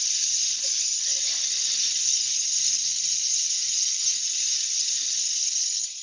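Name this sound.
blowtorch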